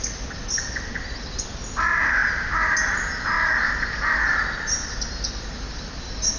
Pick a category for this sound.
Soundscapes > Nature